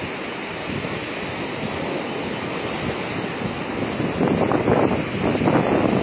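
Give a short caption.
Sea surf washing onto a sand beach, mixed with wind buffeting the microphone.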